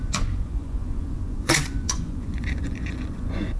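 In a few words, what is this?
airsoft rifle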